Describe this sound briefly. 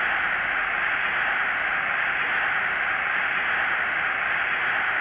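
Stadium crowd noise from a televised football match, a steady, even hiss-like wash with no single shouts or whistles standing out, heard through a TV's speaker.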